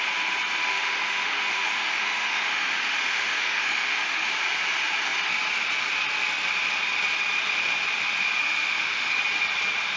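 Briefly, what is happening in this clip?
Food processor running steadily on low speed, its motor giving a constant whine, as it mixes pie-crust dough while the egg and water are added.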